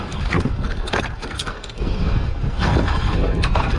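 Wind rumbling on the microphone, heavier from about two seconds in, with irregular clicks and clatter of fishing tackle and pliers being handled on a kayak.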